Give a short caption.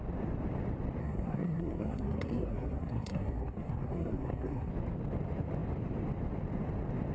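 Steady low rumble of a motorcycle ride: wind buffeting the microphone over the engine and tyre noise.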